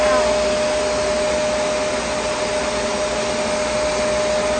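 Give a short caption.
Shark upright vacuum cleaner running steadily as it is pushed over a tile floor, its motor giving a constant whine over the rush of air.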